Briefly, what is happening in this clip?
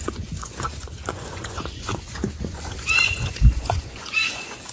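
A fox eating from a steel bowl: a run of quick small clicks of chewing and of food against the metal.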